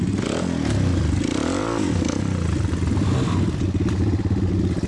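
Pit bike engine running under throttle, its revs rising and falling back about two seconds in, with a few sharp knocks.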